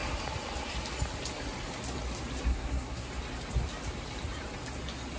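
Rain hitting a car's windshield and roof, heard from inside the cabin: an even hiss with scattered sharp ticks of single drops, over a low rumble.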